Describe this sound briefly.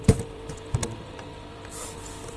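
Typing on a computer keyboard: bursts of rapid keystrokes with short pauses between them, over a faint steady hum.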